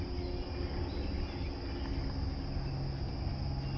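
Steady high-pitched chorus of insects, with a low hum underneath that grows a little stronger about halfway through.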